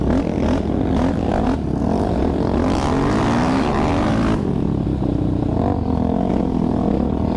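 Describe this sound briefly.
Yamaha Raptor 700R quad's single-cylinder four-stroke engine revving up and down on a dirt trail, its pitch climbing and dropping as the throttle opens and closes, heard from a camera mounted on the machine. Scattered knocks and rattles come from the quad running over rough ground.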